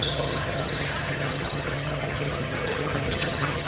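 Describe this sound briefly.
Hoofbeats of a loping horse on soft arena dirt.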